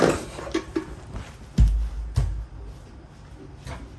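Handling noise from a metal kettle being moved and set down: a scrape and a few clicks, then two dull thumps about two seconds in.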